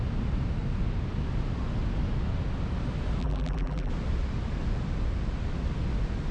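Niagara's Horseshoe Falls heard up close from its base: a loud, steady, unbroken rush of falling water, heaviest in the low end.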